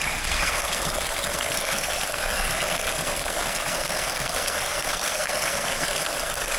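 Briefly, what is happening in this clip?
Milwaukee cordless stick transfer pump running, throwing a steady jet of water that splashes and trickles onto the water below.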